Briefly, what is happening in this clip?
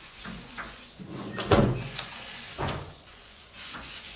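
Hand-sanding varnished wooden drawer fronts with a folded piece of sandpaper in quick back-and-forth strokes, smoothing the dried finish coat.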